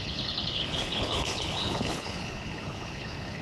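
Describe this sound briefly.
Small songbirds singing in a forest.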